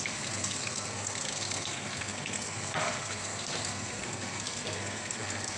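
Eggplant omelette (tortang talong) frying in oil in a pan: a steady sizzle scattered with small crackling pops, one louder crackle about three seconds in. A faint low hum runs underneath.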